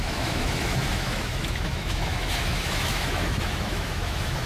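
Toyota Tundra TRD Pro wading through a water pit about 24 inches deep, with a steady rush and slosh of water against the truck's body and underside heard from inside the cab. The truck's 5.7-litre V8 makes a low steady rumble underneath.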